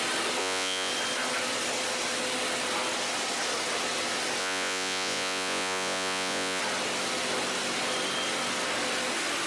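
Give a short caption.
Automated sawmill machinery running: a steady rushing noise with a constant hum under it.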